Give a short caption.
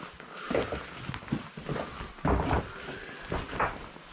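Footsteps and scuffing on cave rock as a person moves through a passage, in irregular steps with rustling and scrapes of gloves and clothing.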